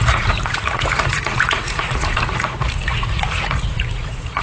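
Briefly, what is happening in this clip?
A spatula stirring thick, wet batter of mashed purple yam in a stainless steel pot: a steady sloshing and squelching with small clicks against the pot, pausing briefly a few times.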